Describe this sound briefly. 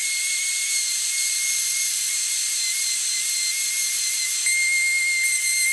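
DeWalt random orbit sander running steadily with a high, even whine as it sands the old wooden saw table.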